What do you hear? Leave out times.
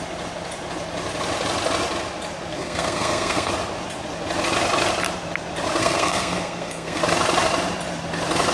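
English Electric Class 37 diesel locomotive's V12 engine running close by.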